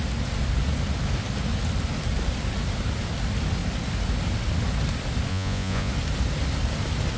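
Steady rain falling, with a constant low rumble beneath it and a few faint drop ticks.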